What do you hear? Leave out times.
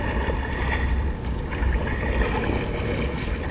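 Paddle blades dipping and splashing stroke after stroke, with water slapping and lapping against the hull of a Fluid Bamba sit-on-top kayak.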